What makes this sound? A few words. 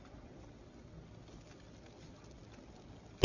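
spoon and cup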